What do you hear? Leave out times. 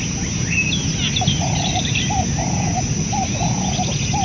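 Birds calling outdoors: many short, high, downward-sweeping chirps throughout, over a steady high-pitched tone.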